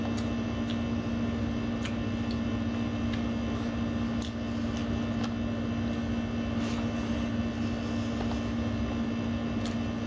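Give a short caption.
Air conditioner running with a loud, steady hum, with faint clicks of eating by hand over it.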